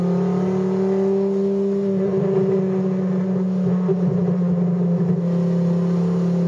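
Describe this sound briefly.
Dodge Viper GTS V10 engine heard from inside the cabin.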